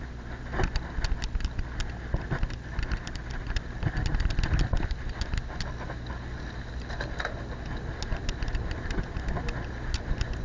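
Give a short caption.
Cyclocross bike ridden over frozen, bumpy grass and dirt.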